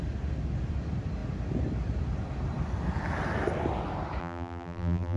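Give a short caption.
A slow-moving freight train's cars rolling past with a steady low rumble, with wind buffeting the microphone.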